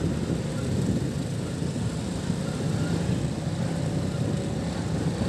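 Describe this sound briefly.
Motorcycle on the move, its engine running under steady road and wind noise on a handheld phone's microphone.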